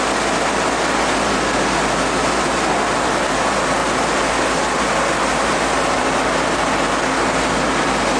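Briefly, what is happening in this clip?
Putzmeister wet-mix shotcrete nozzle spraying concrete with compressed air onto tunnel rock: a loud, steady rushing hiss, with a faint steady machine hum beneath it.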